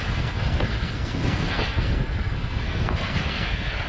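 Wind buffeting the microphone in a heavy, steady low rumble over a wash of water noise, with a few brief sharp sounds about once a second.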